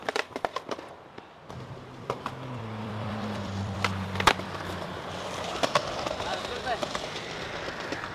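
Skateboard on a concrete sidewalk: a quick run of sharp clacks as a flip trick lands in the first second, then wheels rolling, and a loud single crack of the board about four and a half seconds in. A low hum sounds underneath through the middle.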